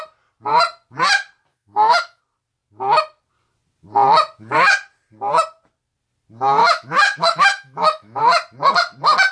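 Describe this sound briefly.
Next Gen Mr. Big goose call blown in short, clean clucks and honks in a sporadic, uneven rhythm, each note cut off before the next starts, imitating Canada geese on the ground.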